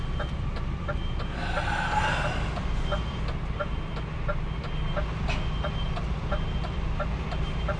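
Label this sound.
reversing alarm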